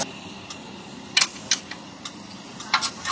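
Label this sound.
hand tools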